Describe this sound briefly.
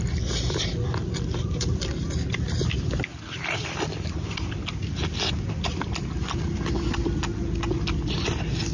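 People eating crispy fried chicken thighs with their hands: scattered crunchy bites, chewing and mouth smacks over a steady low hum.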